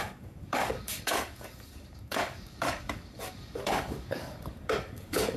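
Bamboo poles burning in a firebox, cracking and popping sharply about a dozen times at irregular intervals.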